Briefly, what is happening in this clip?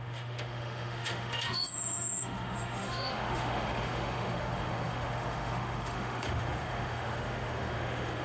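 A vehicle engine idling with a steady low hum, while equipment is loaded onto a trailer with scattered sharp knocks and clatter.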